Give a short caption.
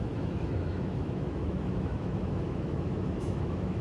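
A PATH train standing at a station platform, its equipment giving a steady low hum.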